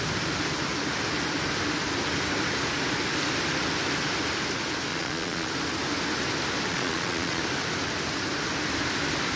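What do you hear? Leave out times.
Heavy rain pouring down steadily as a dense, even hiss.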